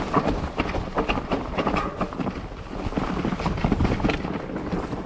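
Mountain bike rolling down a trail covered in dry fallen leaves and stones: tyres crunching through the leaves, with a dense, irregular patter of small knocks and rattles from the bike.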